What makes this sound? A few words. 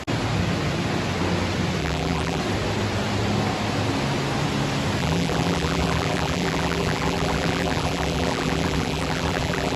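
waterfall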